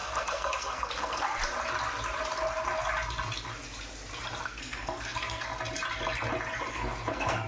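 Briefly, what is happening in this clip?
Water running steadily from a wall-mounted kitchen mixer tap, its hot side opened, splashing into the sink.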